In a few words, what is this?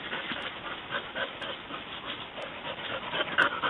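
dog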